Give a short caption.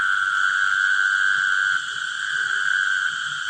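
Chorus of night insects.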